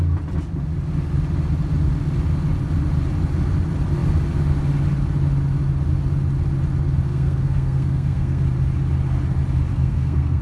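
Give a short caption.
Cammed 5.3-litre V8 of a Chevrolet Silverado pickup heard from inside the cab, running steadily at highway cruise.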